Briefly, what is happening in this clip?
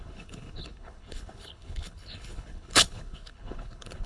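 Footsteps rustling through long grass.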